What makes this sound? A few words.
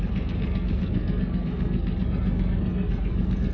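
diesel locomotive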